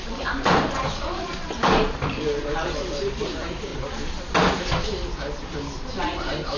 dresden, königsbrücker straße, in the post office
morning time in a local post office
soundmap d: social ambiences/ listen to the people - in & outdoor topographic field recordings